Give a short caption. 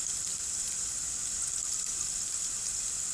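Tall rainstick standing upright, its fill trickling down inside as a faint, steady hiss of fine patter.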